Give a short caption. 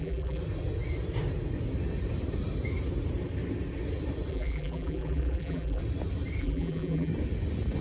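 Freight train cars rolling past.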